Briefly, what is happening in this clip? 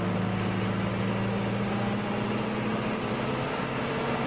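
Kubota F3060 front mower's diesel engine running steadily as it pushes snow with its front blade.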